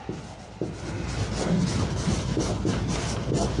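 Dry-erase marker writing on a whiteboard: a series of short, faint scratching strokes.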